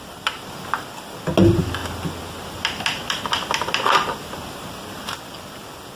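Plastic clicks from a LEGO brick rifle being handled: a single knock about one and a half seconds in, then a quick run of about ten clicks over a second and a half.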